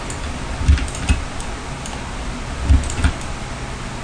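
A few faint computer mouse clicks, in two pairs about two seconds apart, as the heal tool samples and paints skin areas.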